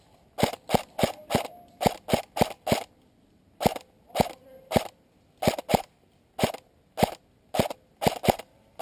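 Airsoft rifle fired semi-automatically, about twenty sharp single shots in quick groups of one and a half to three and a half, about a half seconds in until near the end.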